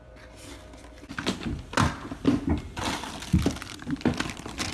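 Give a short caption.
Clear plastic bag of toy parts crinkling and rustling as it is handled, with a few sharp clicks.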